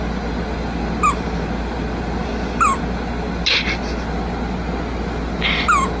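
Squeaker inside a plush toy car squeaking in short falling squeaks as a greyhound chews it, three times, with a sharp click from the chewing just before the middle and a brief rustle near the end.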